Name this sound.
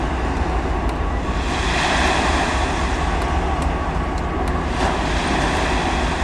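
waves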